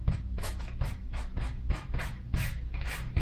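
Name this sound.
paintbrush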